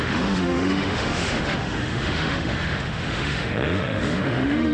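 Motocross bike engine heard from on the bike itself, revving hard, its pitch repeatedly rising and falling as the rider accelerates and shifts through the gears.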